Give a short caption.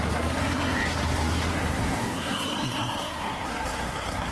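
Caterpillar 980F wheel loader's diesel engine running.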